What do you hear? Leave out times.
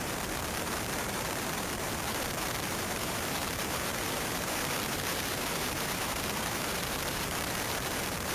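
Loud, steady wind rush and rolling road noise on the onboard camera of a battery-electric Greenpower race car running at speed on tarmac, with no engine note.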